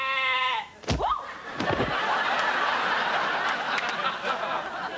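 Studio audience laughing, following a brief drawn-out shout in a woman's voice at the start.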